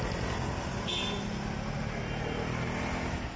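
Road traffic: a motor vehicle's engine running close by amid a steady street rumble, with a brief higher sound about half a second in.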